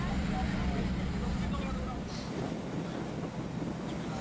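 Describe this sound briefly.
Steady low drone of a ferry's engines heard on its open deck, with wind noise on the microphone and faint voices.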